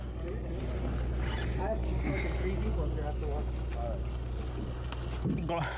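Low, steady drone of a sportfishing boat's machinery, with faint voices of other people on deck in the background.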